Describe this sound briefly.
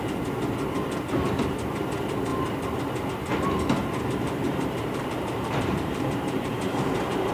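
Rebuilt Y1 railcar's Volvo diesel engine running steadily under way, with wheel and rail noise, heard from inside the driver's cab.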